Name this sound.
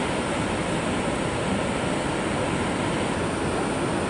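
floodwater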